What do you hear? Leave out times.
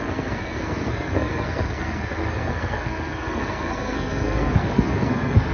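Airbus A350-900's Rolls-Royce Trent XWB engines running at taxi idle, heard at a distance as a steady hum with a faint whine, mixed with wind rumbling on the microphone.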